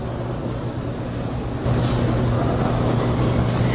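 Steady background hiss with a constant low hum, stepping up louder and brighter about two seconds in.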